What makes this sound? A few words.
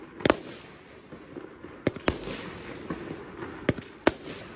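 firework battery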